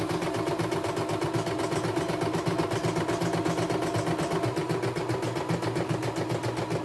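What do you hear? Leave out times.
CNY E960 computerized embroidery machine stitching a design: a steady motor hum under a rapid, even chatter of needle strokes.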